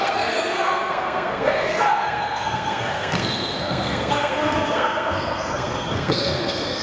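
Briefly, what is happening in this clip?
Basketball game sounds in a large, echoing gym hall: the ball bouncing on the wooden court amid players' and spectators' indistinct voices.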